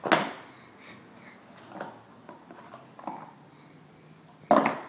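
Toy blocks knocking on a hardwood floor: a louder knock shortly after the start and another near the end, with a few faint taps between.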